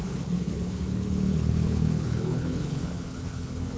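Low, steady rumble of a distant motor-vehicle engine, a little louder in the middle and easing off near the end: the constant background vehicle noise around the shop.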